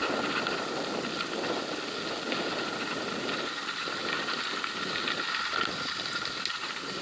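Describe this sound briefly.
Mountain bike rolling along a dirt and gravel track: a steady crunch of tyres on loose ground.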